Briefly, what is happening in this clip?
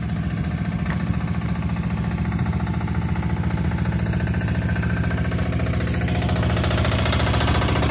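Trailer-mounted, engine-driven flood pump running steadily while it pumps floodwater.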